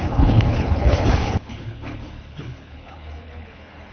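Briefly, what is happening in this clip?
Tram running on metre-gauge track: loud rumbling wheel-and-rail noise with sharp clicks.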